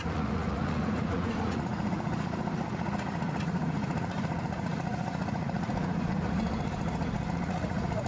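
Steel spatula rapidly chopping and scraping egg on a large iron tawa, a fast, continuous metal clatter, over sizzling and a steady low hum.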